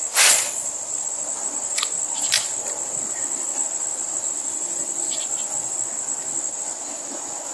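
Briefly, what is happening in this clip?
Insects trilling faintly and steadily at one high pitch, with a few sharp clicks over it.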